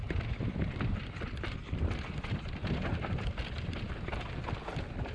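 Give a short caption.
Mountain bike riding fast down a dirt trail: wind buffets the microphone over the rush of tyres on dirt, with constant clattering and knocking from the bike over bumps.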